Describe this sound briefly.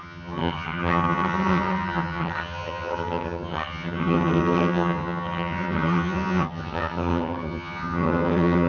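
Cattle mooing.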